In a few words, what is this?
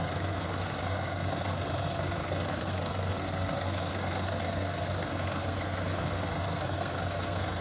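tractor engine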